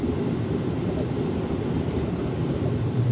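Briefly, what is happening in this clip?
Cabin drone of a turboprop airliner's engines and propellers, heard from inside the cabin: a steady low hum with a throb that swells and fades.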